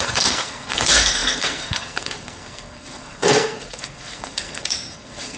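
Nylon webbing of a standard ratchet strap being pulled loose and shaken out by hand: irregular swishes and flaps with several sharp knocks, the loudest about half a second in and again past three seconds in.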